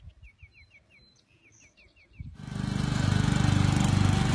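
A bird chirps faintly in a quick run of short calls. Then, just over halfway through, the small engine of a ride-on machine cuts in abruptly and runs loud and steady.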